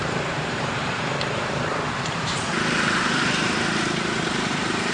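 Steady drone of motor-vehicle engines passing, growing a little louder about three seconds in.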